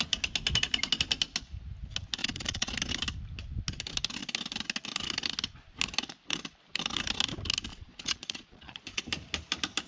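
Hand winch ratcheting as it is cranked: rapid pawl clicks in runs of a second or two, with short pauses between runs.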